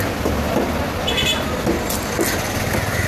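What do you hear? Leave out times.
A large knife chopping through yellowfin trevally flesh and bone into a wooden block.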